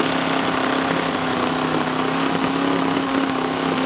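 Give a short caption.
Antique John Deere tractor engine pulling hard at steady speed under the load of a weight-transfer sled.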